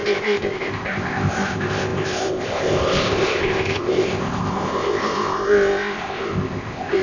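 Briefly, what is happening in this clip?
Car engine held at high revs, wavering up and down a little, with tires squealing as the car spins its wheels.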